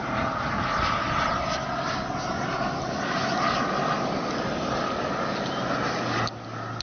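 Gas-turbine engine of a radio-controlled Reaction 54 model jet running with a steady whine. The sound drops noticeably in level about six and a half seconds in.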